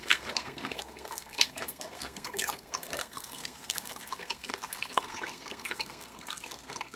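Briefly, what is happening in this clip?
Close-miked eating sounds: wet chewing, lip smacks and bites into sticky sauce-glazed fried chicken drumsticks, a dense run of small sharp clicks.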